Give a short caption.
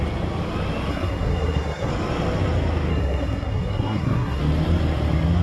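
Motorcycle ridden through floodwater, its engine running steadily with water washing around the wheels.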